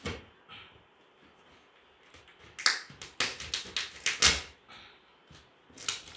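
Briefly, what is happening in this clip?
Packing tape and a paper shipping label being cut with a utility knife and torn off a cardboard box: a series of short ripping and scraping sounds.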